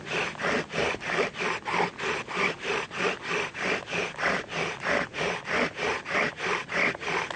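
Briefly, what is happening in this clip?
Bow drill being worked for a friction fire.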